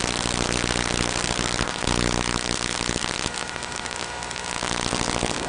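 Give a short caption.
Electric motor and pusher propeller of a Multiplex Easystar foam plane running under power, heard through the plane's onboard video-link audio with heavy hiss and crackling radio static.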